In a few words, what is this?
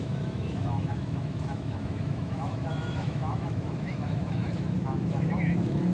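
motorbike traffic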